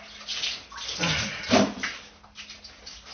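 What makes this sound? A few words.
knock and hiss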